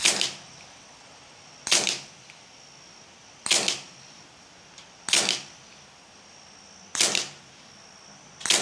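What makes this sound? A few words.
air pistol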